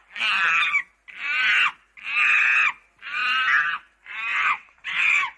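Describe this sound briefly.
Primate calling.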